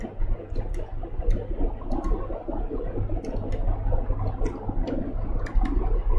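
A stylus tapping and scratching on a pen tablet while writing by hand: faint, irregular clicks over a low steady hum.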